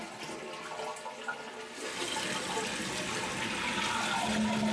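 Toilet flushing with a newly installed tank kit: tank water rushing out past the lifted red flapper while the fill valve refills the tank. A steady rush of water that grows louder about two seconds in.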